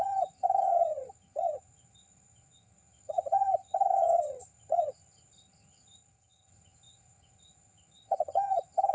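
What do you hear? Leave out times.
Spotted dove cooing.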